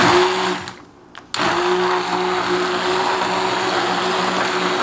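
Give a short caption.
Immersion blender pureeing tomato soup in the saucepan: a short burst, a brief pause.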